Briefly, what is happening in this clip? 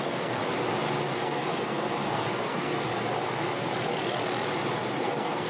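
Hughes/MD 369E helicopter's turbine engine running steadily during startup on the pad, a constant rushing noise with the main rotor turning.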